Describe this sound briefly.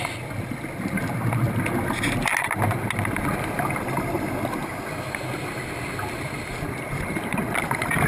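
Underwater sound heard through a camera housing: scuba divers' exhaled bubbles gurgling up from their regulators over a steady rush of water, with scattered sharp clicks and knocks.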